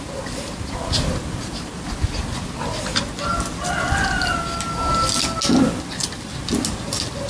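One drawn-out animal call about two seconds long, rising at first and then holding a steady pitch, heard through light scuffing and clicking as puppies play on paving, with a sharper knock just after it ends.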